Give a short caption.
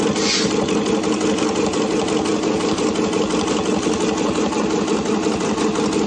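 Domestic sewing machine running steadily at speed, stitching free-motion ruler work with its ruler foot along the curve of an acrylic quilting template.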